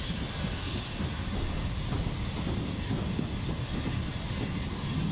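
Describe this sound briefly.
Steam train running along the line, wheels clicking over the rail joints with a steady hiss of steam.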